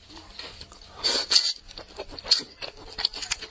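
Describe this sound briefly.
Close-miked eating of spicy Nanchang rice noodles: steady wet chewing and mouth clicks.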